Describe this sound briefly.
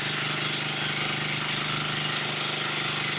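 Boat engine running steadily at close range, a strong low hum with an even pulse.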